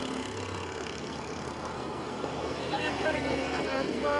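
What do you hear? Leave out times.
Motor traffic driving past on a busy road, engines and tyres, with people's voices mixed in and a few short pitched sounds.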